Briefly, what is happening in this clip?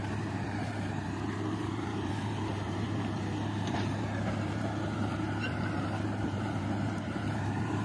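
John Deere 5310 tractor's three-cylinder diesel engine running steadily under load, powering a straw reaper that cuts wheat stubble into chaff; a steady, loud hum with the machine's even mechanical clatter over it.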